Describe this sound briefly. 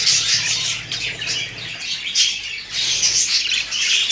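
A group of budgerigars chattering and warbling together in a dense, continuous twitter: the mating-season chatter of budgies in breeding condition.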